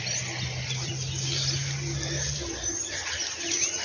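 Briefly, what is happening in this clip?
Birds chirping in short, curling whistled calls, with a dove's low, repeated cooing underneath.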